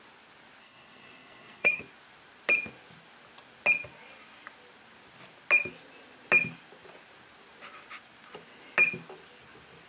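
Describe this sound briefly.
BUSE BS 100 bus on-board computer (IBIS unit) keypad giving a short, high beep with a click at each key press, about sixteen times at an irregular pace as line and stop numbers are keyed in.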